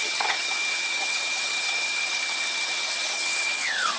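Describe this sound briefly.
Domino joiner's motor whining at a steady high pitch, sagging in pitch and recovering several times as the cutter plunges into the hardwood to cut mortises.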